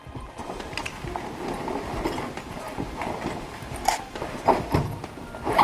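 Handling noise from a person fiddling with something on their lap: continuous rustling with a few louder, zip-like scraping strokes about three and a half to five and a half seconds in.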